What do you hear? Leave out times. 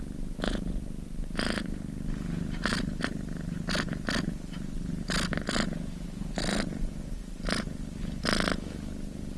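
House cat purring steadily and close up, with frequent short rasps over a continuous low rumble.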